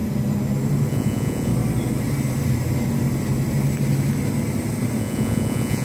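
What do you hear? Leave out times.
Scania OmniCity city bus's rear-mounted diesel engine running steadily as the bus drives, heard from inside the passenger cabin.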